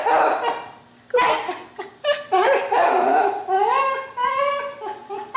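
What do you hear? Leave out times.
A whippet mix dog barking up at a balloon it wants, in repeated loud bursts.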